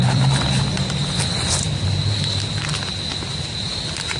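Soft clicks and rustles of hands opening a pouch and taking out paper-wrapped matches, over a low wind rumble and a steady high-pitched insect call.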